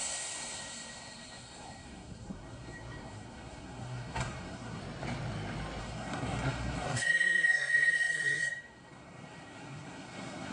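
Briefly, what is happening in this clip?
Manx Electric Railway electric tram car running on the rails with a steady rumble and clatter.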